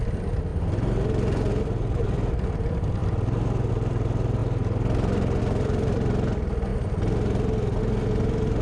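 Coleman Mini Bike 200's small single-cylinder engine running steadily while riding, its note wavering slightly.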